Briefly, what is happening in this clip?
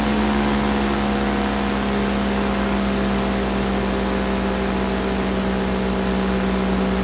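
Antique GE cast iron small-motor-yoke desk fan from about 1911–1913, running on its low speed setting: a steady electric motor hum.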